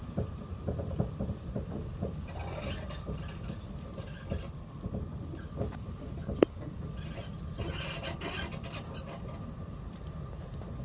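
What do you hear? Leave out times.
Steady low rumble and rattling of a moving passenger vehicle heard from inside the cabin.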